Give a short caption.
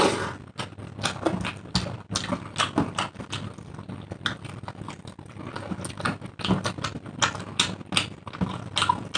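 Two people eating rice and egg curry by hand: an irregular, continuous run of wet chewing and lip-smacking clicks, with the squelch of rice being mixed into the curry by hand.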